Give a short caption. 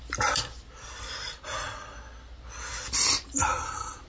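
A man chewing a mouthful of rice in broth.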